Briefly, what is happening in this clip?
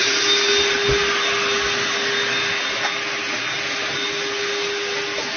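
Anway Clear Trak (Workhorse) upright vacuum running with its hose and wand, a steady motor whine over the rush of suction air.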